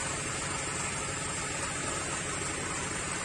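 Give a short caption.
A motor running steadily.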